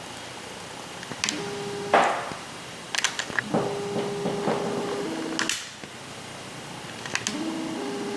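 Video camera's zoom motor whirring in short steady runs, some starting with a brief rising whine, with sharp clicks from handling the camera between them.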